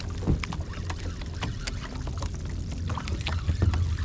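Water lapping and slapping against plastic fishing-kayak hulls, with a steady low rumble and scattered small clicks and knocks.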